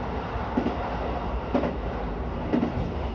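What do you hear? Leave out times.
Running noise heard inside a KiHa E130-series diesel railcar (KiHa E132) whose own engine is dead from a failure, so no engine note comes from this car. Only the steady rumble of wheels on rail is heard, with repeated clacks as the wheels cross rail joints.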